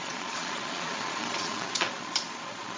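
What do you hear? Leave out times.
A small knife clicking and scraping against a clam's hard shell as it is pried open and the meat cut free.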